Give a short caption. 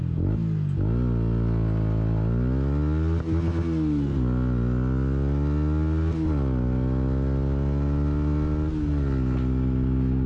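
Yamaha MT-125's single-cylinder four-stroke engine.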